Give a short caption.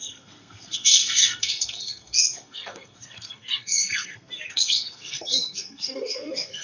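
Pigeons flapping their wings in short bursts.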